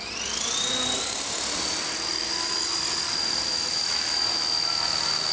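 Small electric RC helicopter spooling up on the ground: the motor and rotor whine rises steadily in pitch for about two seconds, then holds a steady high whine at speed.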